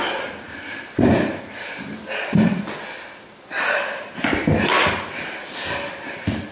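A man breathing hard and panting from exertion while doing repeated burpees, with several heavy thuds of his hands and feet hitting a hardwood floor, the loudest about one and a half and two and a half seconds in.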